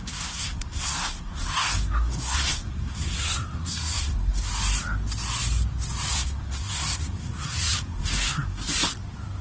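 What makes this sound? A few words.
paintbrush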